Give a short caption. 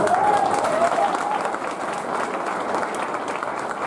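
A large audience applauding in a hall, many hands clapping at once.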